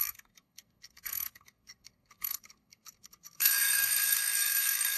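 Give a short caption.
Clock ticking, broken by several short bursts of an alarm clock's ringing.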